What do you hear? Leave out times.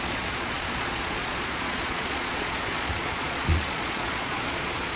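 Small garden waterfall pouring over rocks into a pond, a steady, even splash of falling water.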